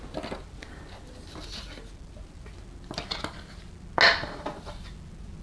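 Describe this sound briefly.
Trading cards and a clear plastic piece being handled on a tabletop: faint rustles and light taps.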